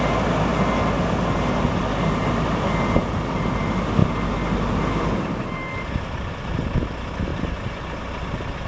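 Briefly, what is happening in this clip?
Caterpillar C13 diesel engine of a 2007 Kenworth T800 semi tractor running as the truck reverses.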